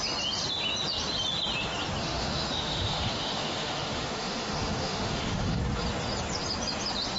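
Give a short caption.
Several songbirds singing, overlapping phrases of quick, high notes and trills, some louder than others.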